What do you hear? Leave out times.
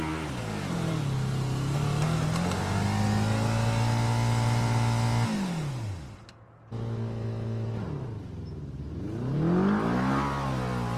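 Suzuki GSF400 inline-four motorcycle engine in a Kawasaki Mule utility vehicle, revving up and falling back several times as it is driven.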